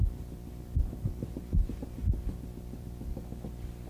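A few soft, dull thumps, about four, over a steady low hum.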